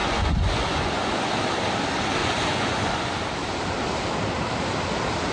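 Steady, even outdoor rushing noise with no distinct source, with a brief low thump on the microphone about half a second in.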